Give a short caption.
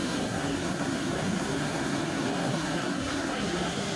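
Scania 94D street-sweeper truck at work: its diesel engine running and its rotating wire gutter brushes scraping dust off the asphalt, in a steady, loud, unchanging noise.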